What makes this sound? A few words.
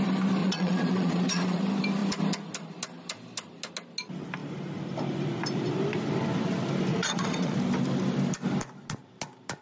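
hammer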